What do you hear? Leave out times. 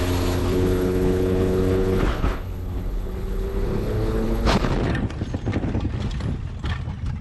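A remote-controlled jet car running flat out, heard from inside the cabin.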